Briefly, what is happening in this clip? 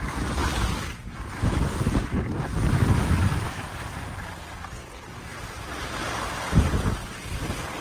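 Skis scraping over a hard-packed piste.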